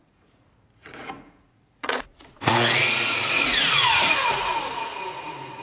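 Hitachi sliding compound miter saw starting abruptly about two and a half seconds in and cutting through a 2x4. The blade then spins down after the trigger is released, its whine falling in pitch and fading. A couple of short knocks come just before the start.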